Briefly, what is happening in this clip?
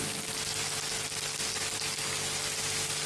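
Shallots and spices frying in a little oil in a non-stick pan: a steady, gentle sizzle with faint scattered crackles.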